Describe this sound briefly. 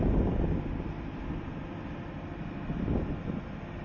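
JCB 540-170 telehandler's 110 hp diesel engine running steadily while the hydraulic boom is raised.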